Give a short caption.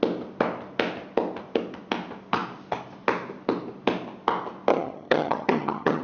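Rhythmic tapotement massage.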